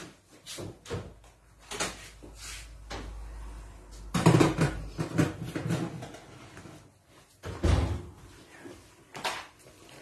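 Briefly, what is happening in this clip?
Oven door being opened and shut as a baking tray goes in, among scattered knocks and clatter of kitchen handling.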